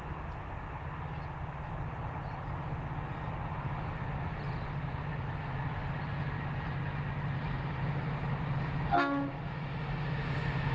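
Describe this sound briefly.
Diesel-electric freight locomotives (a G, an XR and a BL class in multiple) approaching, their engine drone growing steadily louder.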